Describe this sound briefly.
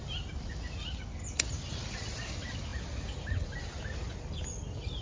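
Small birds chirping in many short, separate calls over a low, steady rumble.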